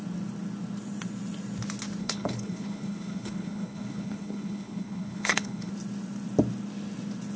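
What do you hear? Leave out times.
Nail-art stamping tools handled on a table.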